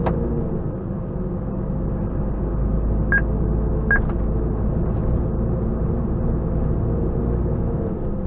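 Volvo FM400 truck heard from inside the cab while driving: a steady low engine and road drone. Two short beeps come about three and three and a half seconds in.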